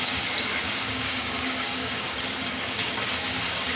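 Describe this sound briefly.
Semolina-and-potato snack pieces deep-frying in hot oil in a kadai: steady sizzling and bubbling.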